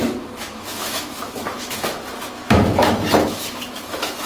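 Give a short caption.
Cardboard box and plastic bubble-wrap packaging being handled: three sudden knocks, with rustling and crinkling between them.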